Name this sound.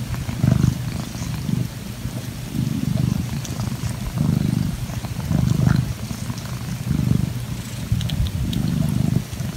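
cat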